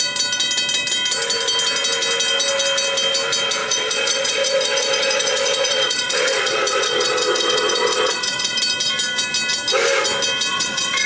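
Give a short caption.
Pere Marquette 1225 steam locomotive's chime whistle blowing a series of long blasts with one short blast between them, the pattern sounded for a road crossing.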